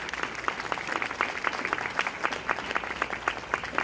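Audience applauding: many people clapping at once in a dense, steady patter, with a few nearer, sharper claps standing out.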